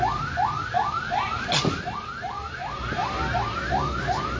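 Emergency siren sounding in quick rising sweeps, about two and a half a second, each dropping back sharply before the next, over a low vehicle rumble, with one sharp knock about two seconds in.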